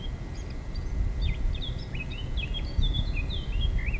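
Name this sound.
bird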